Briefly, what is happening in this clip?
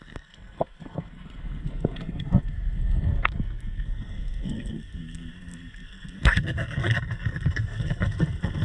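Underwater noise picked up by a freediver's camera.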